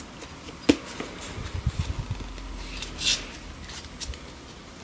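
A Pokémon card booster pack being handled and opened: faint rustling of the foil wrapper and cards, with a sharp click about a second in and a brief crinkle about three seconds in.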